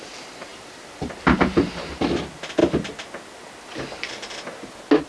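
Handling noise from a wooden cross-stitch scroll frame: a cluster of knocks and clatters about a second in, a light rustle around four seconds, and one sharp knock near the end as the frame is moved and set down.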